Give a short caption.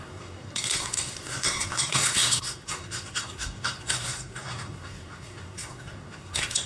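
Metal tongs and utensils clinking and scraping against a steel cooking pot as noodles are lifted out, in clusters of sharp clicks.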